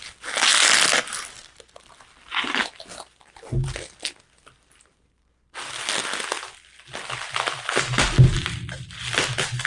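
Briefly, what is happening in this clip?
Bubble wrap crinkling and rustling in irregular bursts as it is pulled off graded comic slabs, with a few dull thumps of the slabs being handled.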